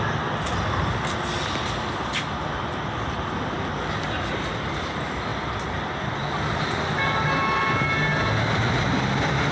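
Melbourne C-class (Alstom Citadis) tram moving slowly past, over steady street traffic noise. About six and a half seconds in, a cluster of high steady tones sets in and a low hum grows louder.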